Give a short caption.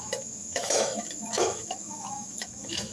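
Eating sounds: a metal fork clicking and scraping against a glass bowl, with soft chewing between. The clinks are sparse.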